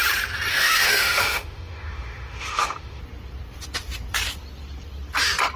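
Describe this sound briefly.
Irregular scraping and crunching of soil or gravel from RC model construction vehicles at work, in uneven bursts with pauses between them.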